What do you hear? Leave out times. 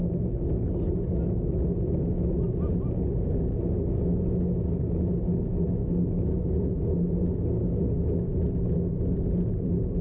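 Steady, loud low rumble of wind buffeting and tyre noise from a cyclocross bike being ridden over rough ground, with a constant low hum throughout.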